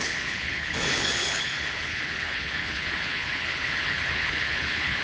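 Salvador TVB 700 saw running with a steady high hum. A brief hiss comes about a third of half a second in, and a longer one about half a second in.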